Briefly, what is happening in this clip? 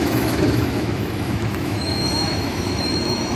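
Street traffic: a city bus's engine running as it moves off.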